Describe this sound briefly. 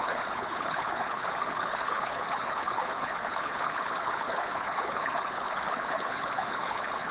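Small creek water spilling over a rock ledge into a shallow pool, a steady babble and trickle.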